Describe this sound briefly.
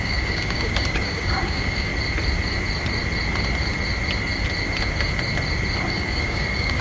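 Crickets calling steadily in the grass: a continuous high trill.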